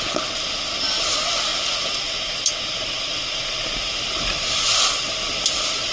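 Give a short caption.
Steady rushing noise of a large waterfall and its spray, with a few sharp clicks.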